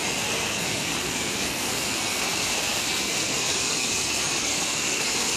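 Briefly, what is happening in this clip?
Canal water rushing through a sluice and churning into white foam: a loud, steady rush.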